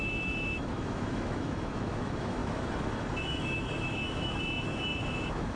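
Royal Enfield Classic 350's single-cylinder engine running flat out near its top speed of about 118 km/h, under heavy wind noise. A horn sounds a steady tone at the start, and again for about two seconds midway.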